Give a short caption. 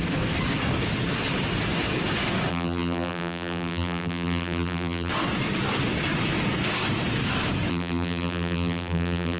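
Freight train of loaded open coal wagons rolling past at speed, a steady loud rumble of steel wheels on rails with rhythmic clatter over the rail joints.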